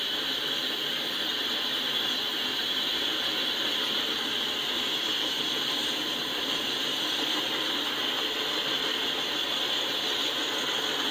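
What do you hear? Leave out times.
Freight train tank cars and covered hopper cars rolling past: a steady rumble and clatter of steel wheels on the rails, with a continuous high hiss over it.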